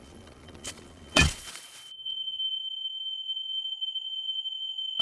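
Film sound-design effect: a sudden loud hit about a second in, then a single high, steady tone held for about three seconds. The tone swells slightly and cuts off suddenly.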